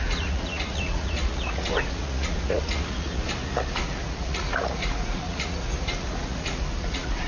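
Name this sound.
clock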